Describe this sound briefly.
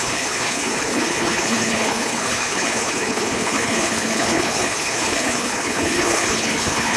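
Hoover vacuum cleaner running steadily, a continuous motor hum and airflow noise.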